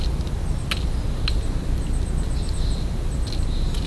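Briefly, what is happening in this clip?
Wood pigeon pecking food from a feeder: irregular sharp clicks of its bill on the tray.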